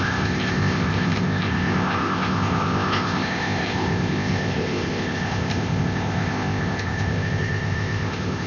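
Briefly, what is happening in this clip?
Diesel engines of an asphalt paver and the dump truck feeding it running steadily, a constant low hum with scattered faint clicks.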